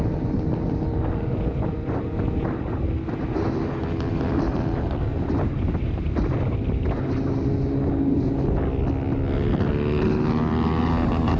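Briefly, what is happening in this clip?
Motorcycle engine running steadily at road speed, with wind noise on the microphone.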